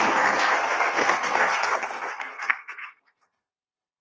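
Audience applauding, thinning to a few last claps and stopping about three seconds in.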